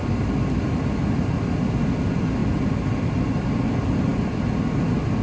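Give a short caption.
Semi truck's diesel engine and cab noise, heard from inside the cab as the truck rolls slowly at low speed: a steady, deep drone that does not change.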